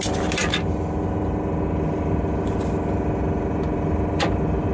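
Diesel engine of a 90 class locomotive running steadily, heard from inside the cab, with sharp clicks near the start and again about four and a half seconds in.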